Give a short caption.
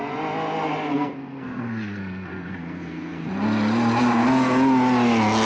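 Rally car engine revving through a cone course, its pitch falling and rising with throttle and gear changes.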